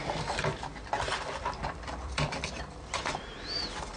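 Handling noise as a circuit board and its wiring are worked loose from the plastic housing of an Intempo Infusion iPod dock: scattered clicks and light knocks of plastic, with a short faint high squeak near the end.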